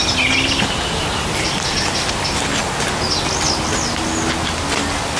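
Birds singing, with a few sharp taps and crunches from a stick mashing the doused, wet fire ashes into the ground; the loudest tap comes near the end.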